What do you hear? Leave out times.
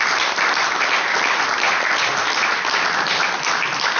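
Audience applauding: a round of clapping that starts abruptly and holds steady.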